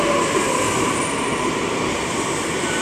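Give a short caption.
Tokyu Ikegami Line electric commuter trains, among them a 1000-series set, pulling into the station. The running and wheel noise is loud, and a motor whine falls slowly in pitch as the trains brake to a stop.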